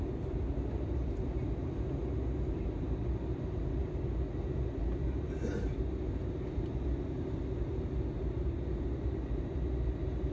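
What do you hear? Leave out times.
Steady low rumble of jet engines and rushing air inside an airliner cabin, as the plane descends toward landing. A few faint ticks sound over it.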